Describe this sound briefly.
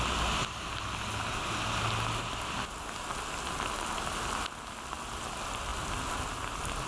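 Heavy rain pouring onto a wet street, a steady hiss that changes abruptly several times, with low rumbles now and then.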